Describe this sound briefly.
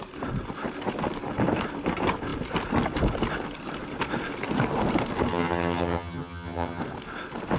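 Trek Rail electric mountain bike descending a rough dirt trail: tyres rolling and skidding over dirt and roots, with the frame, suspension and chain knocking and rattling over the bumps.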